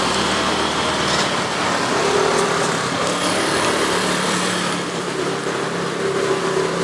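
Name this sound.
engine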